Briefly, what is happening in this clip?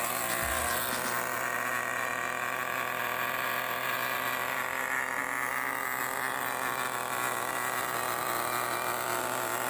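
Small nitro glow-fuel engine of a radio-controlled monster truck idling steadily.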